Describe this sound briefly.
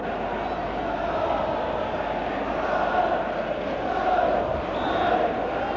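Large football stadium crowd chanting and singing.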